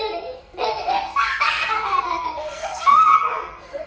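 A small child laughing hard and uncontrollably, in long runs of giggles with a short break about a second in.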